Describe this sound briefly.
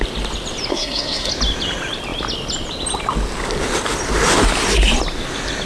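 Songbirds singing by the lakeside: repeated warbling phrases and trills, one phrase ending in a falling trill.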